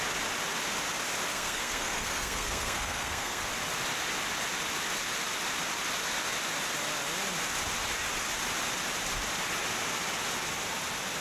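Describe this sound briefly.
Heavy tropical downpour driven by strong wind.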